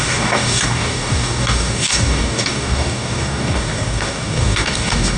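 Scattered light clicks and taps of long fingernails and paper as stickers are pressed down onto planner pages. The taps come irregularly, about a dozen, with a few bunched together near the end.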